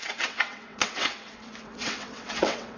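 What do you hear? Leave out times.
Kitchen knife tapping and scraping against a plastic meat tray and a plastic mixing bowl while ground chicken is pushed out of the tray, giving about a dozen irregular sharp clicks and knocks.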